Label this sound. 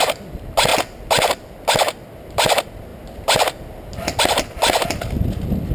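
airsoft gun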